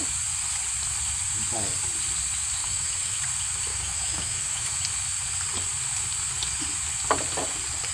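Continuous high-pitched chorus of night insects in tropical forest, steady throughout, with a brief murmur of voices twice.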